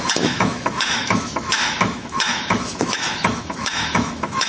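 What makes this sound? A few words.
steering rack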